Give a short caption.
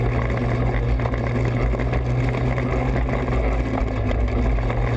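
Engine of a Trailmaster 200 XRX off-road kart running steadily under way on a dirt trail, with a heavy low rumble.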